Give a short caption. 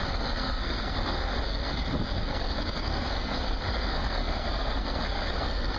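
Amtrak Auto Train autorack cars rolling past close by: a steady noise of steel wheels running on the rails.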